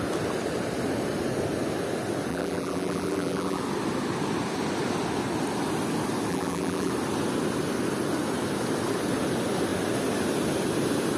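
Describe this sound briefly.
Steady rush of ocean surf, with shallow wave wash running over the sand.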